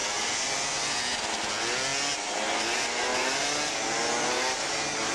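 Small two-stroke scooter engine running at a steady buzz, then revving in short rising sweeps about every half second from around one and a half seconds in.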